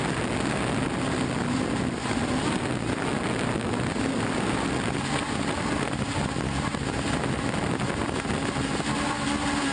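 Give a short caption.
Helimax Form 500 quadcopter's electric motors and propellers buzzing steadily in flight, heard from a camera mounted on the craft.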